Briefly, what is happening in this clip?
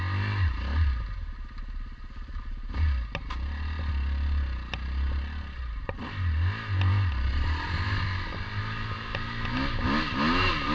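KTM 250 EXC two-stroke enduro motorcycle engine being ridden.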